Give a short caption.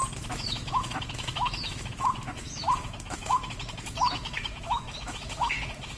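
White-breasted waterhen calling.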